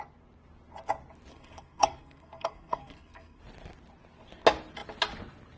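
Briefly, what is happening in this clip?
Irregular light clinks and knocks of utensils and hands against a stainless steel stand-mixer bowl as it is loaded and set up, about a dozen taps.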